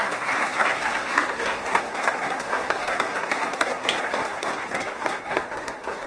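Large seated audience applauding, a dense patter of many hands clapping that slowly fades toward the end.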